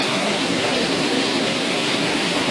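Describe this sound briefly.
Steady rain falling, an even hiss with no distinct drops or breaks.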